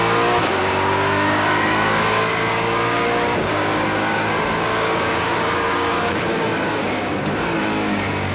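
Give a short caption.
Mercedes C63 AMG race car's V8 engine heard from inside the cockpit, revving up through the gears with a drop in pitch at each upshift.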